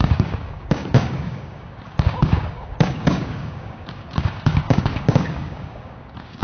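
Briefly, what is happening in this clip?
Fireworks going off in steady succession.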